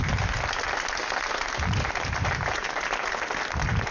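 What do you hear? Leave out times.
Crowd applauding: a dense, steady patter of many people clapping.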